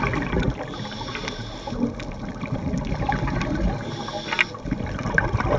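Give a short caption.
Scuba diving regulator breathing underwater, with exhaled bubbles rushing and gurgling.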